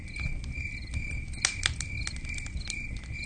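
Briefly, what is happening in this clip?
Campfire crackling with sharp, irregular pops over a low steady rumble.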